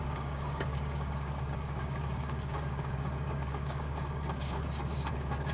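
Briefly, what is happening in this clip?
Diesel engines of heavy earthmoving machines, a Caterpillar wheel loader and a Komatsu crawler dozer, running with a steady low drone.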